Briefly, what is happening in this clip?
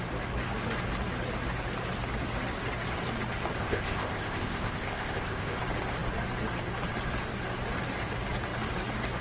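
Steady, even rain-like hiss with a faint low hum underneath, unchanging throughout. It is the kind of masking track that subliminal affirmation audio is hidden under.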